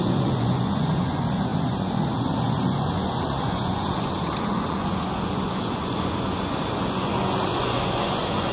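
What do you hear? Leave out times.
Steady vehicle rumble.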